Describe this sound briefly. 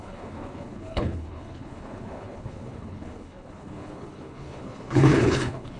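Wooden cabinet doors on concealed cup hinges being swung and shut against a bookcase frame.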